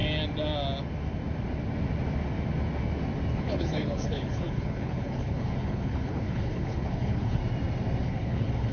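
Steady low engine and road rumble inside a semi-truck cab cruising at highway speed.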